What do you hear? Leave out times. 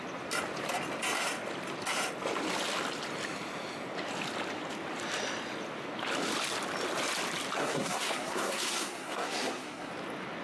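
Shallow river flowing steadily, with feet wading and splashing through the water.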